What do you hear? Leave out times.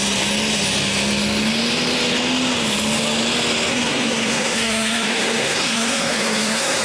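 Pulling tractor's engine running flat out under load down the track.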